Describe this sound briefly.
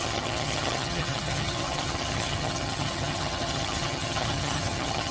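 Small electric motor running steadily, driving a belt-driven model water pump, with a faint steady whine.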